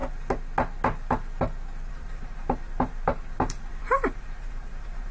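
A tarot card deck being rapped in two quick runs of knocks, about three a second, first six and then five. A brief squeak falling in pitch follows about four seconds in.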